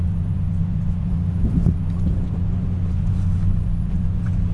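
A steady low mechanical hum from an unseen engine or motor, one even pitch with no rise or fall. There is a single sharp click just before the end.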